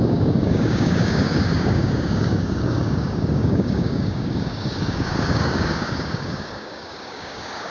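Strong gusty wind buffeting the microphone, a heavy rumble that drops away sharply about two-thirds of the way in, over the steady hiss of small waves washing onto a sandy beach.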